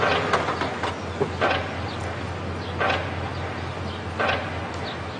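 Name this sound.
car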